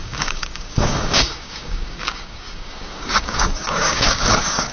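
A pen writing on paper in short scratchy strokes, with a few sharp knocks and taps, the loudest about four seconds in.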